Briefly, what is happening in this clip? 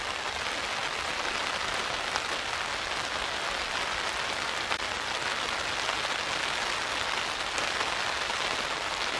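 Steady heavy rain drumming on an umbrella overhead and hissing on the water around, with a few sharper single drop hits now and then.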